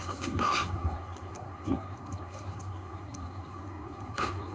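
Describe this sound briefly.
Knife chopping vegetables on a tabletop in sharp, separate chops.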